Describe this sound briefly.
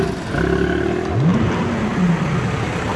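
Sports car engines revving and accelerating on a city street, the pitch climbing and falling in several short surges.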